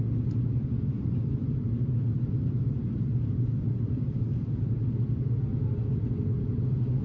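Steady low cabin rumble of a Delta Airbus A330-900neo in flight on descent: the mixed drone of its Rolls-Royce Trent 7000 engines and the airflow over the fuselage, heard from a window seat.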